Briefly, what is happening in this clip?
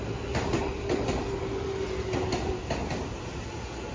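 Tobu Railway electric train running along the track, its wheels clicking over rail joints.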